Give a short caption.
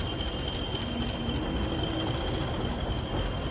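A pair of class 20 diesel-electric locomotives running as they haul a merry-go-round train of HAA coal hopper wagons at low speed, the wagons rolling along the track behind them as a steady rumble. A steady high-pitched whine runs throughout.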